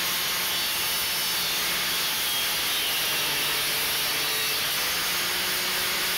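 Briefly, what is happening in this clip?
Bench-mounted 900-watt angle grinder running while steel is ground against its wheel: a loud, continuous grinding hiss over the motor's hum. The hum drops a little and wavers as the metal is pressed on.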